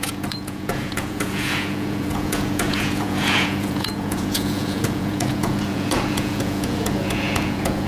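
Scattered light clicks and taps from hands handling a clear plastic bag on a tabletop, growing busier near the end with soft crinkling of the plastic, over a steady low hum.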